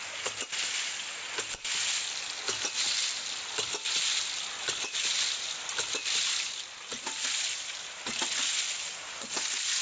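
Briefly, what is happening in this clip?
A 4-inch drive hydraulic ram pump running.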